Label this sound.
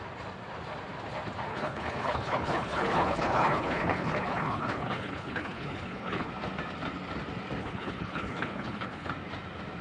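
steam train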